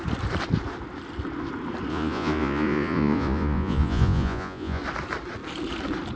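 Bicycle being ridden over pavement: steady tyre and road noise with wind buffeting the microphone and a few light knocks from the bike.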